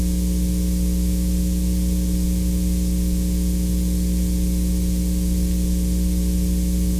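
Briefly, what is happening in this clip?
Steady mains hum over a layer of hiss.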